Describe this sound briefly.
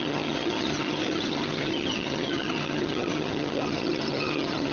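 Small birds chirping in short, frequent calls over a steady rushing background noise.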